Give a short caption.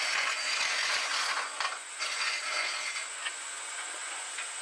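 Wood lathe turning a wooden handle blank, a hand-held turning tool cutting along the spinning wood to taper it: a steady hissing scrape of shavings coming off.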